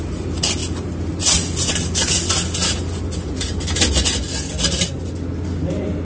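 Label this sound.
strainer basket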